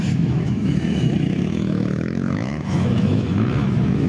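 Several motocross motorcycles racing on a dirt track, their engines revving up and down with overlapping, shifting pitches.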